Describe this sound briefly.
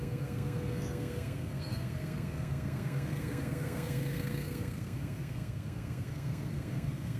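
Dense motorcycle and scooter traffic.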